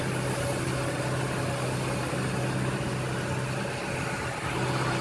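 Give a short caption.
Engine of a monster-truck school bus running as it drives along, heard from on board.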